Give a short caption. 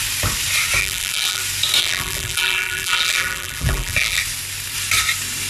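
Metal spatula scraping and striking a large metal wok while prawns and vegetables are stir-fried, with the food sizzling underneath. The strikes come irregularly, and several ring briefly with a metallic tone.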